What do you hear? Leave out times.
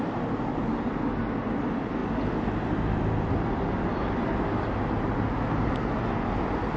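Steady road traffic: cars driving past on a wide road, tyres and engines, swelling as vehicles go by.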